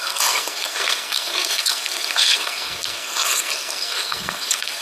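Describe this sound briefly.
A person eating rice and pork curry by hand close to the microphone: wet chewing and lip-smacking clicks throughout.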